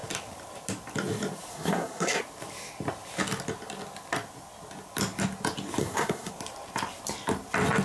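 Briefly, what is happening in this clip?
Plastic K'nex rods and connectors clicking and snapping together as they are fitted by hand, with small knocks on a wooden tabletop. The clicks come irregularly.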